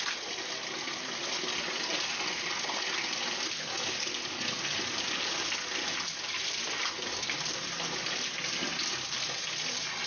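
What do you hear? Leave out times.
Water from a garden hose spraying and splashing against the fan and condenser fins of an air-conditioner outdoor unit as the unit is washed free of dust.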